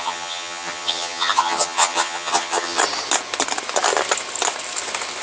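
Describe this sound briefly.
Hairy woodpecker pecking at suet packed into a hanging wooden log feeder: quick, irregular taps in two flurries.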